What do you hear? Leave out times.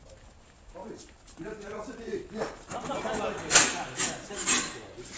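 A truck's tilting front grille panel being pushed shut.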